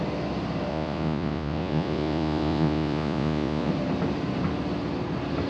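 Sany hydraulic excavator running as it works its boom and bucket: a steady, loud diesel and hydraulic drone with a few short knocks.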